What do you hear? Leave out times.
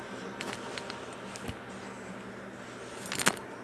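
Handling noise from a phone being moved about: a few sharp clicks and a soft thump.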